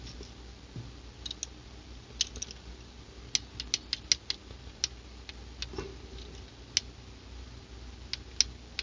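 Light, scattered metallic clicks from a Harbor Freight 1/4-inch drive click-type torque wrench being worked on a nut, its ratchet head ticking in small quick groups. There is no distinct torque-release click: at its 60 inch-pound setting the wrench is still not clicking.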